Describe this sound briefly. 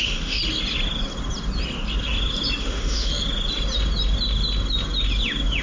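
Small birds chirping over and over.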